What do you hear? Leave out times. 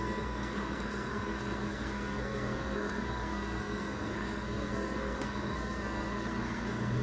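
Small electric suction motor of an ABsuper rechargeable blackhead vacuum running with a steady hum, its pitch wavering slightly as the nozzle moves over the skin.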